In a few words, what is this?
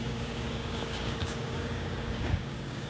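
machine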